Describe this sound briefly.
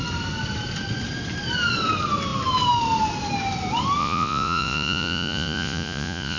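Sirens wailing, several rising-and-falling sweeps overlapping one another over the steady hiss of rain.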